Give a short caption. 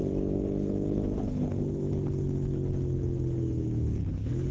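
KTM 1290 Super Adventure R's V-twin engine and exhaust under way, its pitch rising and falling with the throttle through bends. There are several brief drops in revs.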